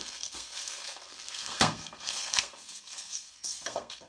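Clear plastic bag crinkling and rustling as a heavy inverter wrapped in it is handled and lifted out of polystyrene foam packing, with a sharp knock a little under two seconds in.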